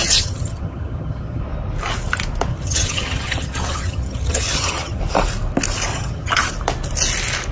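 A hand pressing and digging into clear slime topped with a thick layer of small beads, the beads crunching in short bursts about once or twice a second, with a pause about a half to one and a half seconds in.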